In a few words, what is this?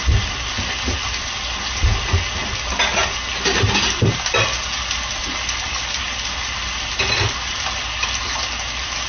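frying food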